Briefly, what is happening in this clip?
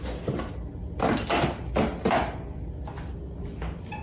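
Household handling noises: a series of knocks and clatters as things are picked up and set down.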